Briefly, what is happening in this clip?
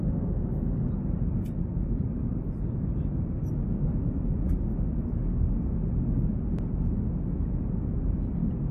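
Steady airliner cabin noise inside an Airbus A350: a constant low rumble of engines and airflow. A few faint clicks sound over it at scattered moments.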